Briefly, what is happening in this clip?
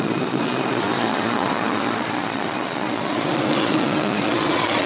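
Alstom Citadis trams of Paris line T3 running past on their rails: a steady rumble of wheels and running gear.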